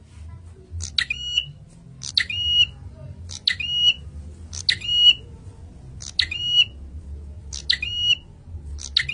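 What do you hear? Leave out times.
A caged prinia (prenjak) calling over and over. Each note is short, sharp and high, falls in pitch and ends in a brief steady tone.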